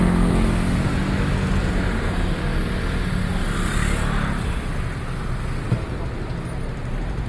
Walking in the market area, Traffic Sound, Walking towards the north direction